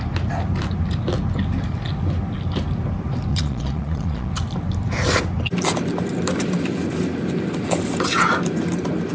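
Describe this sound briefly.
Close-up chewing and wet mouth sounds of a person eating mapo tofu, with scattered sharp clicks.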